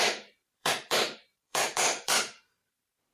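Hand claps beating out a rhythm pattern: one clap, a pause, two quick claps, a pause, then three quick claps, six in all.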